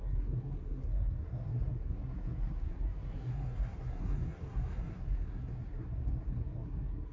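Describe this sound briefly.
Steady low rumble of a vehicle on the move, heard from inside the cabin: engine and road noise.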